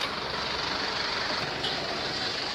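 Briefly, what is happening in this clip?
Vehicle engine idling, heard from inside the cab.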